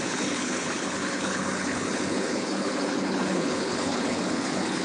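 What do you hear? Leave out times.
Kubota B1600 compact tractor's three-cylinder diesel engine running steadily at a constant pitch while mowing grass, heard close up from the driver's seat.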